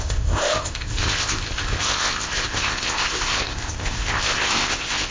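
Soft rustling and crinkling of a tripod's packaging and carry bag being handled, a run of irregular crackles that thickens about one and a half seconds in and again near the end.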